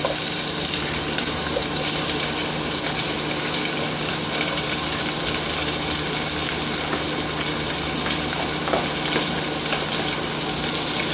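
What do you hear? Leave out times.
Chopped onions sizzling as they sauté in a hot pot, with a wooden spatula scraping and knocking against the pot as they are stirred.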